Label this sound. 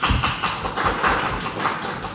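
applause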